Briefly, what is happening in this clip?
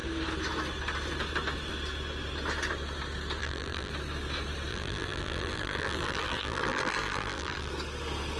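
JCB 3CX backhoe loader's diesel engine running steadily as the machine works and drives its loaded front bucket to the dump truck.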